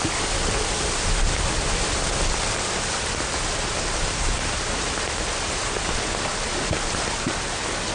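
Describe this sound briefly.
Rain falling steadily on a silnylon tarp, a dense patter of small drops.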